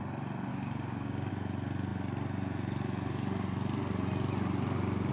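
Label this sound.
lawn mower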